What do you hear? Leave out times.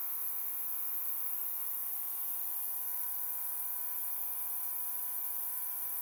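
Ultrasonic cleaner bath running.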